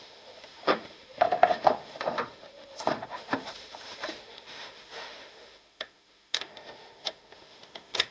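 Irregular clicks and knocks of a motorcycle battery being pushed into its compartment and its terminal screws done up with a screwdriver, busiest in the first half, with a few sharp clicks near the end.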